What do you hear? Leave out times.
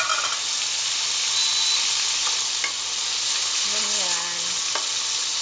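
Canned tuna and sliced onions sizzling in hot oil in a nonstick frying pan, steady throughout, with a spatula stirring and tapping against the pan now and then.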